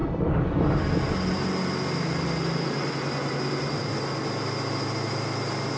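Robinson R44 helicopter running, heard from inside the cabin: its six-cylinder Lycoming piston engine and rotor make a steady low hum, with a steady high whine over it.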